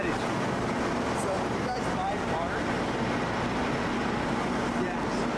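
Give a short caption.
Steady mechanical din of a distribution warehouse's conveyor system and machinery, with a continuous low hum and indistinct voices mixed in.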